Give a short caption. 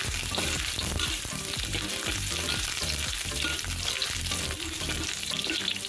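Chopped garlic sizzling in hot oil in a steel wok, with many small clicks and scrapes from a metal spatula stirring it against the pan.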